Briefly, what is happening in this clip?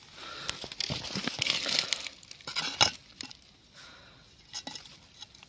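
Irregular clicks, taps and rustling.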